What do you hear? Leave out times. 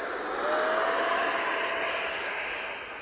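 Electric ducted-fan jet, a FlyFans Saab JAS-39 Gripen with a 12-blade 70 mm fan on a 1900 kV inrunner motor, spooling up for takeoff.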